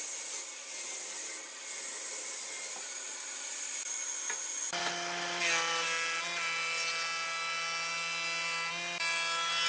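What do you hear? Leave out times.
Power tools working wood.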